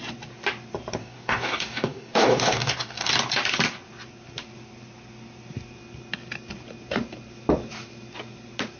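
Handling noise: sharp clicks and rustling, bunched together from about a half to four seconds in, then a few single clicks spaced a second or so apart.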